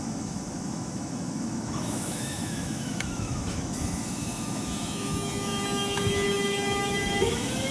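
JR Shikoku 7000 series electric train starting off. A burst of air hiss about one and a half seconds in as the brakes release. Then, about three and a half seconds in, the traction inverter's whine sets in as a set of steady tones that jump up in pitch near the end and begin to rise as the train gathers speed.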